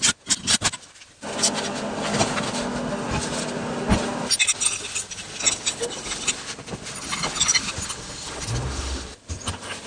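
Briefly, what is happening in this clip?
Hand assembly of blackened steel belt-grinder parts: light clicks and scrapes as the parts are handled and socket-head screws are turned in with a hex key. A faint steady hum runs under it in stretches.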